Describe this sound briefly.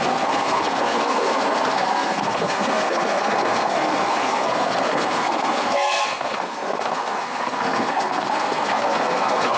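Bassett-Lowke Class 30 Atlantic 15-inch gauge steam locomotive running with its train: a steady rush of exhaust and wheels clattering over the rails.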